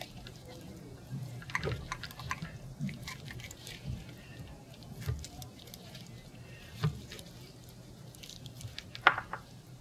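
Scissors snipping and forceps working through soft, wet heart tissue as excess fat is trimmed off a raw pig heart: scattered light clicks and soft squishing sounds.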